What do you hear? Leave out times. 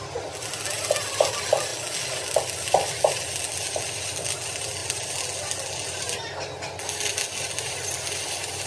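Metal-repair workshop noise: a steady hissing crackle.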